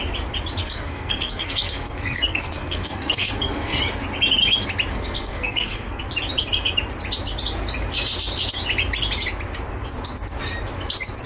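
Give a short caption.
European goldfinch of the parva race singing in a cage.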